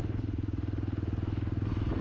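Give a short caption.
Motorcycle engine running at a steady speed, an even drone that holds without revving up or down.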